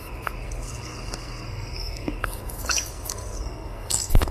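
Raw chicken pieces coated in egg being kneaded by hand in a steel bowl: soft wet squelches and small clicks, with one sharp knock about four seconds in.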